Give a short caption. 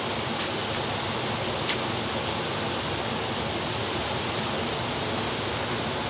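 Floodwater rushing past in a steady, even noise.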